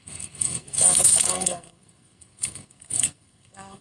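A bunch of keys on a lanyard jangling as it is handled and put on round the neck, loudest about a second in, then two short jingles near the end.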